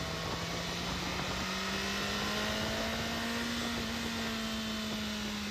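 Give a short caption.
BMW S1000RR's inline-four engine running at steady road revs over wind noise.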